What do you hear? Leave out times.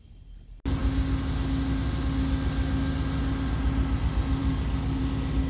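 VIA Rail GE P42DC diesel-electric locomotive running close by, a steady low engine rumble with a constant droning hum.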